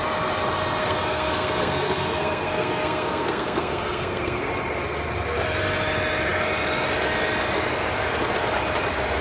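O gauge model train, diesel locomotives pulling streamlined passenger cars, running steadily past with a constant hum and faint whine of motors and wheels on the track. A few sharp rail clicks come in near the end.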